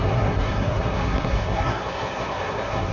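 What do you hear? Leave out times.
Small heritage train running slowly over jointed track, heard from on board: a steady rumble with wheels clicking over the rail joints.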